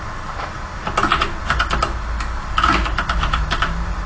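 Computer keyboard typing: a few quick bursts of keystrokes, starting about a second in.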